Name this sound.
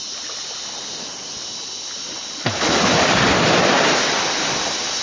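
ocean waves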